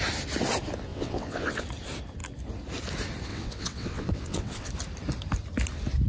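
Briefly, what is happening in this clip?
Footsteps of a person and a dog walking on a trail: irregular crunches and clicks.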